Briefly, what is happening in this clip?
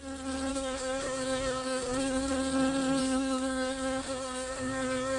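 Wasps buzzing.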